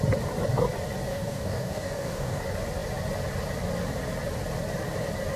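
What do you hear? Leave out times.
Steady low background hum with faint steady tones, like a distant idling engine.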